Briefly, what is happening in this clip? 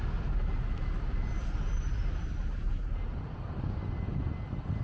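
Road traffic on a city avenue.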